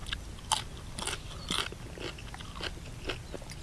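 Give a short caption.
A person chewing a mouthful of spicy pounded salad with chicken feet, mixed seafood and rice noodles close to the microphone: many short wet crunches and clicks, irregular throughout.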